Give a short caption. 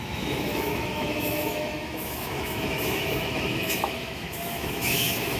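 Electric commuter train passing close by: wheels rumbling and clacking over the rail joints with some squeal of wheels on the rails.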